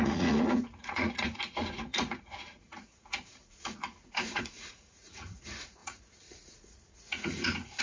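Metal bar being set into a steel machine vise and the vise screw turned by its handle: irregular clinks and knocks of metal on metal, loudest about a second in and again near the end.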